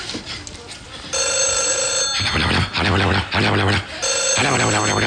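White corded landline telephone ringing twice, each ring about a second long and about three seconds apart: an incoming call.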